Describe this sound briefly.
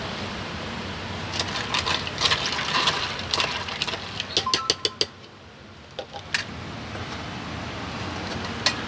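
Ice rattling inside a capped stainless steel shaker cup shaken by hand.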